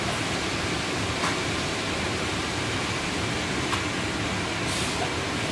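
Steady mechanical background noise, even and unbroken, with a few faint light clicks.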